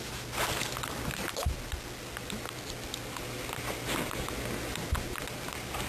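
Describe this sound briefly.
A person moving stealthily in a dark room: scattered soft taps, clicks and rustles of steps and clothing over a steady low hum.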